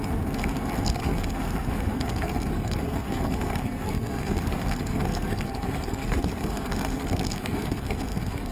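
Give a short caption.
A mountain bike ridden fast over rough off-road ground: a steady rush of tyre and rolling noise, with scattered rattles and knocks from the bike.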